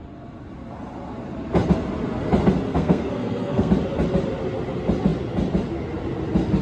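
Keisei 3700 series electric commuter train pulling into a station platform. Its running noise builds and turns sharply louder about a second in as the cars pass close by, with repeated clacks of the wheels over the rail joints.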